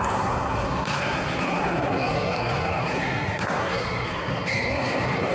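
Badminton rally: sharp racket hits on the shuttlecock, about a second in and a louder one about three and a half seconds in, with short high squeaks of shoes on the wooden court, echoing in the large hall.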